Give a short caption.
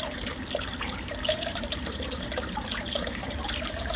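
Aquarium water trickling and bubbling steadily.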